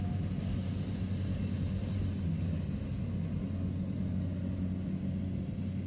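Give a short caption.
Rice combine harvester running steadily while it works the field, an even low drone.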